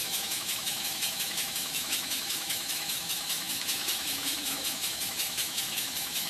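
A circa-1896 model steam engine running at high speed on live steam: a rapid, even beat of exhaust puffs over a steady hiss of steam blowing badly from its dummy piston rod gland.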